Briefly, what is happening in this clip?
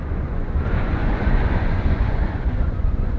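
Wind rushing over the microphone of a camera on a paraglider in flight.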